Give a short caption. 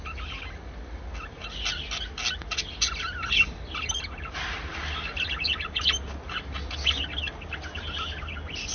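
A pair of budgerigars chirping and chattering in short calls.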